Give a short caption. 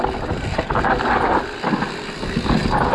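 Mountain bike riding a dirt singletrack: tyre noise on the dirt with frequent knocks and rattles from the bike over roots and bumps, rising and falling with the terrain.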